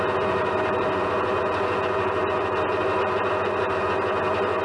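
Metal lathe running steadily with its spindle turning a large steel workpiece: a constant machine hum with several held tones and no change in speed.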